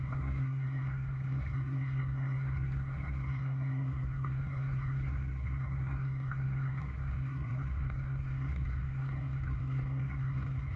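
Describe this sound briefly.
Motorboat engine running at a steady speed while the boat cruises, a constant low drone that does not change.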